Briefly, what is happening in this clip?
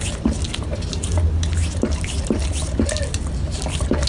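A dog licking frozen dog ice cream (Frosty Paws) from a small hand-held cup.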